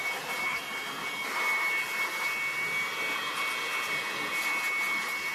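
Stanley corded electric hand blower running steadily, a high whine over a rush of air, blowing dust out of a car's engine bay.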